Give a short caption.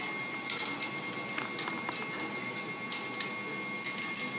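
Pet budgie playing in its wire cage: scattered clicks and light rattles of the hanging toys and cage.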